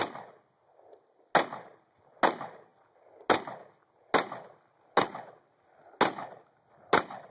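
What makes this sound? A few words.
pistol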